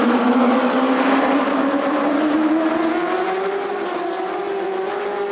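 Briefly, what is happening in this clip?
A field of Stock Car Pro Series race cars running in a pack at the race start.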